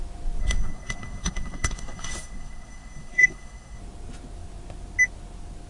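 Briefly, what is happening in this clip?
Short, high touch-confirmation beeps from a 2019 Honda Clarity's infotainment touchscreen, one for each tap on the screen: four beeps, irregularly spaced.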